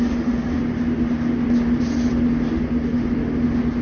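Steady room hum of a running appliance or ventilation: one constant low tone over a soft even hiss.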